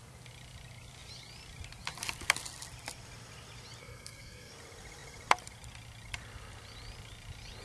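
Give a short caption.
Footsteps pushing through brush, with scattered sharp snaps and cracks of twigs.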